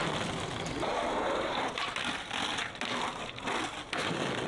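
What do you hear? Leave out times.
Skateboard on a waxed concrete ledge: the deck and trucks scraping and sliding along the edge between stretches of wheels rolling on concrete, broken by several sharp clacks of the board popping and landing.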